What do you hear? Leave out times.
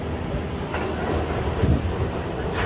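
Truck-mounted borewell drilling rig running steadily with a low rumble.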